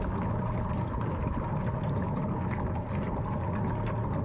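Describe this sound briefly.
Water from a garden hose spray nozzle rushing steadily into a hand-hammered copper sink, with a low rumble and small splashes as the sink fills.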